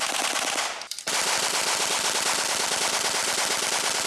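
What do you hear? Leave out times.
Hand-cranked Tippmann Armory 9mm Gatling gun firing rapid continuous full-auto bursts, loud.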